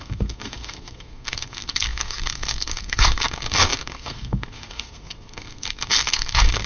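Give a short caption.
Foil packs and wrapping of a 2016 Panini Contenders Football card box being torn open, crinkling and tearing in irregular bursts with short pauses between them.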